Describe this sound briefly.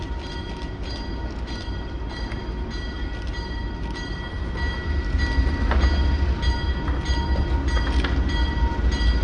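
ALCO S6 diesel switcher locomotive running as it hauls freight cars, with its bell ringing steadily over the engine.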